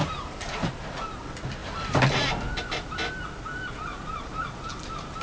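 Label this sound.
laptop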